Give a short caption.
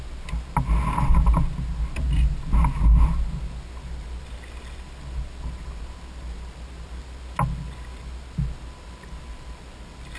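Low rumble and scattered knocks on a Hobie Adventure Island kayak while a hooked fish is fought.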